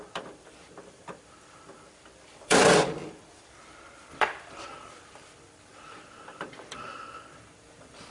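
Handling noises from work on an electrical switchboard and a test meter's leads: small clicks and knocks, with one louder, short rattling clatter about three seconds in and a sharp click about a second later.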